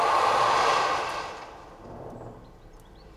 park window - inner window creaks, sand
Maribor, Slovenia, 1 June 2014